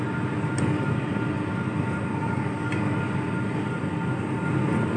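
Steady droning background noise with faint humming tones, like a running motor or fan; a light click near the end.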